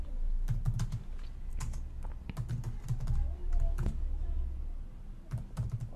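Keystrokes on a computer keyboard: slow, irregular typing, one key click at a time.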